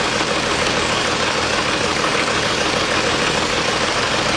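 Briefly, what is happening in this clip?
Oliver tractor's engine idling steadily and loudly, with no change in speed.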